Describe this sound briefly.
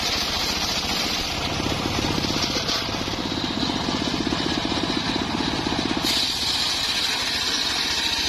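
Homemade circular sawmill ripping an acacia log lengthwise: the large circular blade gives a steady high whine as it cuts through the wood, over a low machine rumble.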